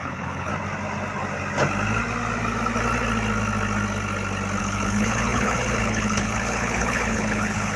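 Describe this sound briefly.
JCB 3DX backhoe loader's diesel engine running, its pitch wavering up and down as the engine speed changes.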